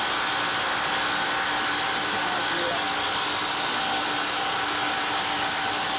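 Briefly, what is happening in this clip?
Two cordless impact drivers, a Craftsman and a Stanley FatMax, running flat out together as they bore 15 mm holes into a thick wooden beam; a loud, steady, dense machine noise that starts suddenly and holds at an even level.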